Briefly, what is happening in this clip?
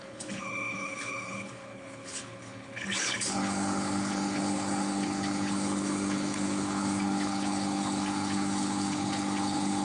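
Laser cutter starting a cutting job.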